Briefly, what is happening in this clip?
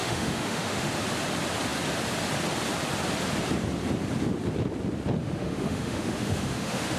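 Floodwater rushing over a low dam and churning downstream, a loud, steady noise of heavy water.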